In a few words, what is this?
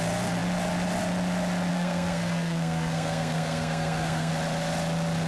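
tractor engine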